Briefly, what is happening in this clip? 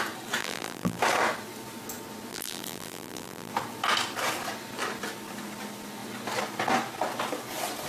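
Clear plastic packaging tray rustling and crinkling as it is handled, with irregular clicks and taps while a gaming mouse is pulled out and set down.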